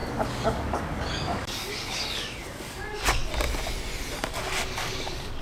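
Three-week-old German Wirehaired Pointer puppy giving a few short high squeaks and a falling whine while being handled in a plastic tub on a kitchen scale, with a sharp knock of the tub about halfway through.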